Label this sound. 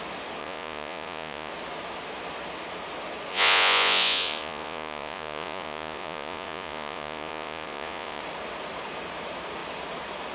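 noise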